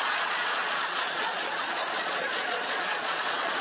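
A large studio audience laughing loudly and continuously.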